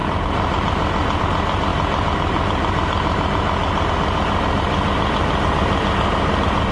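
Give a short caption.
Railway diesel engines idling steadily.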